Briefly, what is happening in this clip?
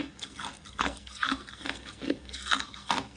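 Ice being bitten and chewed close to the microphone.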